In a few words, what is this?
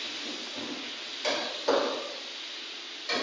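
wok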